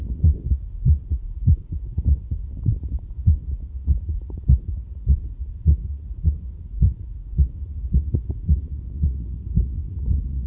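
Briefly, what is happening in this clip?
Heartbeat picked up close up: a fast, regular series of low thumps.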